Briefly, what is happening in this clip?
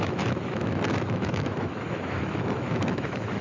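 Wind rushing over the microphone of a moving motorcycle, steady with frequent brief gusts, mixed with the rumble of the bike and the surrounding road traffic.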